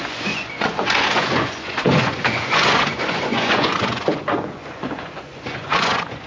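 A harnessed stagecoach team of horses stamping and shifting, with scattered hoof knocks and thuds at irregular intervals.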